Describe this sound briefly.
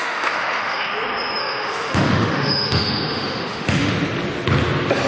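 Basketball game on an indoor court: the ball bouncing on the floor in repeated sharp knocks, brief high squeaks of sneakers, and players' voices.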